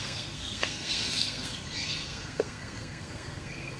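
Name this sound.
ambience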